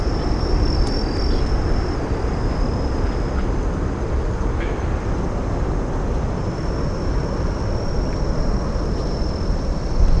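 Boeing 747-8F freighter's four GEnx-2B turbofans at takeoff power as it climbs away, a steady deep jet rumble that swells louder again near the end.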